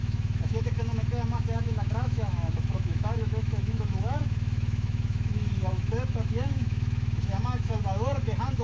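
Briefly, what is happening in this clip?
People talking over the steady low running of an idling motorcycle engine.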